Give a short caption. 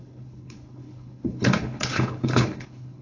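Wooden-handled silicone spatulas being gathered up and handled.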